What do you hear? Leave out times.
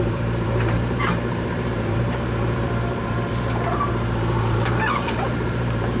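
JCB 3DX backhoe loader's diesel engine running steadily under hydraulic load as the backhoe digs and dumps soil, with scattered clanks and knocks from the bucket and arm.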